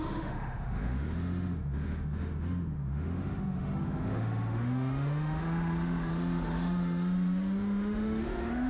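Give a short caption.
Ford Falcon drift car's engine revving hard through a drift.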